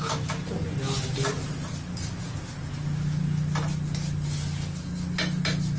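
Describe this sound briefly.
Paper rubbing and rustling as a gas boiler's flame sensor rod is polished clean with a folded dollar bill, with short scrapes and clicks now and then.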